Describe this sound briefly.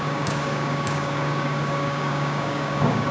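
A steady hum holding several constant tones.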